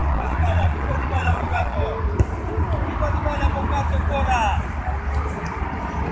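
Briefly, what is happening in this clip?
Steady traffic rumble from a nearby road.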